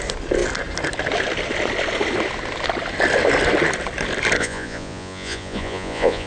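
Spinning reel being cranked to bring in a hooked channel catfish, with faint small clicks and a light trickle of water.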